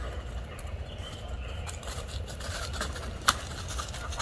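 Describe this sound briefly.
Footsteps and a dog's paws crunching and rustling through dry fallen leaves on the forest floor.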